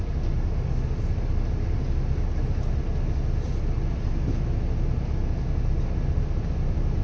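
Toei city bus engine idling with a steady low rumble, heard from inside the cabin while the bus stands still.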